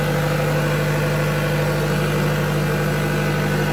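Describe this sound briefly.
Kubota V3800T four-cylinder turbo-diesel generator sets running steadily at about 1500 rpm as one is synchronised to the other: a steady engine drone with a low hum.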